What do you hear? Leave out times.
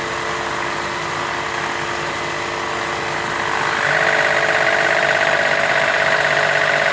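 A pump motor running steadily, pushing flow through a hose to clear a blocked pond drain pipe.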